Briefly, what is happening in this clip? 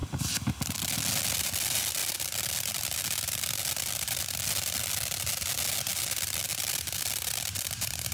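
Fox Fireworks Koi Fish ground fountain firework burning.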